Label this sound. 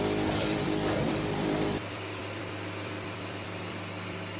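sawmill engine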